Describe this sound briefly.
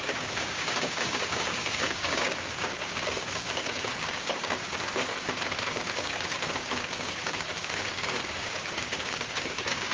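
Quarter-sized hail falling hard in a storm together with rain: a dense, steady patter of countless small hits over a hiss.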